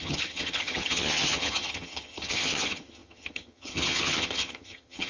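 Plastic dog food bags crinkling and rustling as they are grabbed and shifted by hand, in irregular bursts with brief pauses between them.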